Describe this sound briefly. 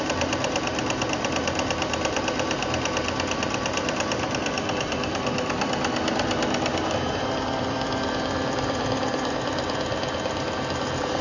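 Electric motor of a countertop appliance running steadily, a fast even whirr with a fine rhythmic rattle.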